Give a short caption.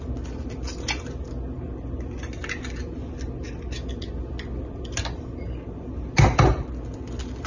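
Eggs being cracked against the rim of a bowl.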